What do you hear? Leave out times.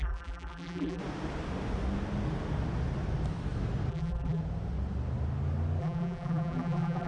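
City road traffic passing on a wet street.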